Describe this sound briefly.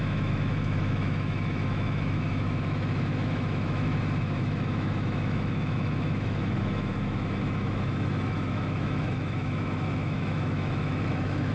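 John Deere 4055 tractor's six-cylinder diesel running steadily under load while it drives a New Holland FP230 forage harvester chopping standing corn for silage: an even engine drone mixed with the chopper's machinery noise, with no change in pace.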